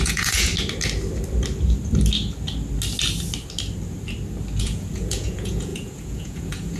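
Small plastic transforming toy car, a Silverlit Robocar Poli mini transformer, being handled and transformed, with faint scattered clicks of its plastic parts and brief rustles. The louder rustles come about half a second in and about three seconds in.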